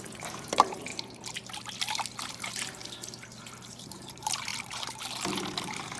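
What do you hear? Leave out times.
Water running from a spring-water tap and splashing into a stainless-steel trough, with a few sharp knocks.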